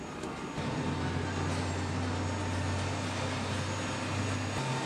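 Steady low mechanical rumble with a faint steady hum, getting louder about a second in and shifting slightly higher in pitch near the end.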